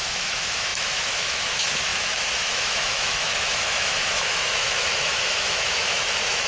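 Fast mountain stream rushing over rocks in whitewater rapids: a steady rush of water that grows slightly louder. A couple of faint clicks come about one and two seconds in.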